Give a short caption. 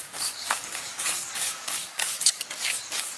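Dense crackling and rustling full of sharp ticks.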